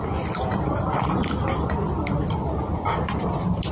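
Wet chewing as rice and fish curry are eaten by hand, with the soft squish of fingers working curry-soaked rice and many small clicks; one sharp click near the end.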